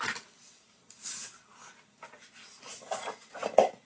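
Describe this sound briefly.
Pages of a hardcover picture book being handled and turned: a few soft rustles and taps.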